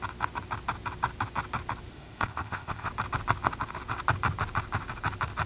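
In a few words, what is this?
paintbrush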